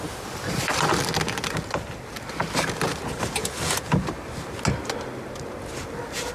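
Scattered metallic clicks and clinks of a hand wrench being fitted to the engine-cover bolts, with a quick cluster about half a second in and one sharp loud click about four and a half seconds in.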